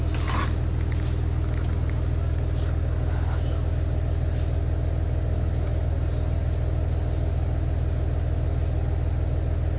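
Diesel-hybrid railcar engine idling: a steady low rumble that holds an even pitch and level.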